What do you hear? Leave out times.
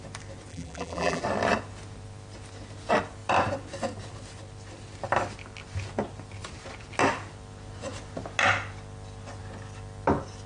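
Scattered small knocks, clicks and brief rustles of a carved wooden spoon and its leather cord being handled on a workbench, over a faint steady hum.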